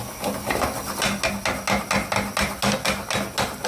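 Saucepan of melting sugar on a gas hob knocking and clicking in a quick, even rhythm, about four or five knocks a second, loudest in the middle.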